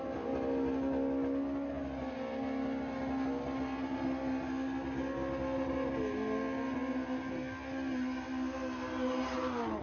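Drag-racing sport bike engine held at high, steady revs during a tyre burnout at the start line, with the revs dropping off sharply at the end.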